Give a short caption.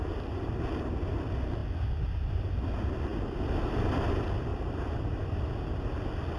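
Flamethrower jet firing steadily onto snow with a continuous rushing roar.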